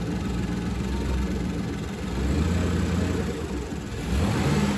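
Inboard marine engine running on a test run, its speed swelling and falling back twice, about two and a half seconds in and near the end. The engine is being starved for fuel, which the owner puts down to a faulty low-pressure fuel pump.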